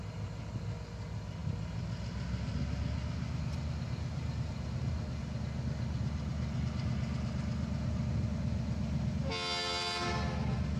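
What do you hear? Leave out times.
A diesel-electric locomotive approaching a level crossing, its low engine rumble growing louder.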